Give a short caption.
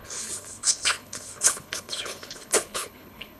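Close-miked eating sounds: a man gnawing and sucking meat off a pork spine bone held in his hand. It comes as a string of short wet sucking and smacking noises with a few sharp clicks.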